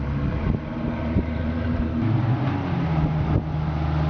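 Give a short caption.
Lamborghini Gallardo V10, an Underground Racing build, idling steadily.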